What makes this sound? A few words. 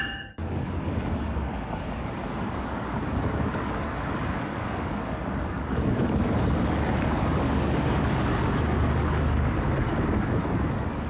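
train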